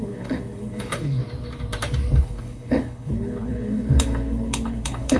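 Pioneer CT-737 cassette deck's front-panel push buttons clicking as they are pressed, a dozen or so short clicks, several in quick succession near the end.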